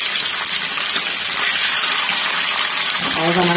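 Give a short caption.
Masala-marinated chicken pieces deep-frying in hot oil in a kadai, sizzling steadily.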